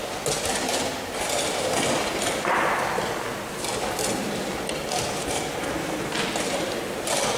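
Wooden chess pieces knocking on a wooden board during a blitz game, with one sharp click about four and a half seconds in as a move is made, over the low murmur of a playing hall.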